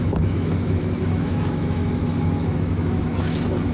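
Steady hum of noodle-factory machinery running, with one sharp knock about a third of a second in and a short hiss near the end.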